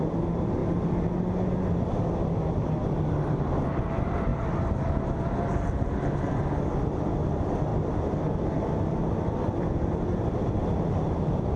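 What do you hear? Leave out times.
Race car engine running hard under racing load, picked up by an onboard camera. It drones loudly and steadily.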